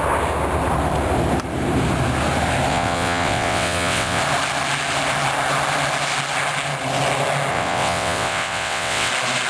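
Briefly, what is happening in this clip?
Aircraft engines and propellers running steadily and loudly.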